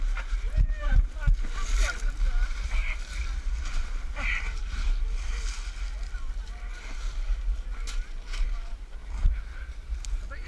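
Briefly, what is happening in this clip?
A person crawling on hands and knees over loose pebbles in a low tunnel: continuous scraping and crunching of stones under hands and knees.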